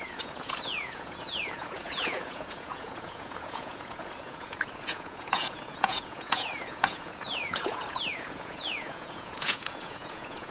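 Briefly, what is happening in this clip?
Kitchen knife chopping leafy greens and spring onions on a wooden chopping board: irregular sharp knocks of the blade striking the wood, some in quick runs. Short, high, falling chirps repeat in the background.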